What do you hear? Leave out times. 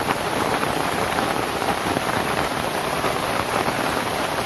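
Steady rain falling on a thatched roof of lontar palm leaves.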